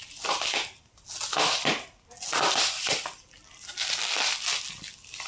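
Clear plastic packaging crinkling and tearing as it is picked at and pulled open by hand, in four rustling bursts about a second apart.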